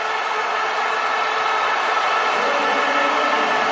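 Football stadium crowd cheering a goal: a steady, continuous roar of many voices.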